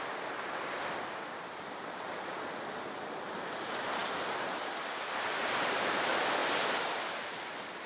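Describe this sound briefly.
Sea waves breaking on a beach.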